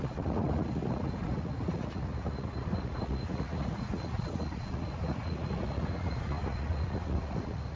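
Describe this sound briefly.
Dense motorcycle traffic heard from within the moving stream: a steady rumble of many small engines and tyres, with wind buffeting the microphone.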